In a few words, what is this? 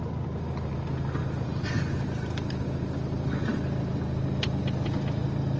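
car engine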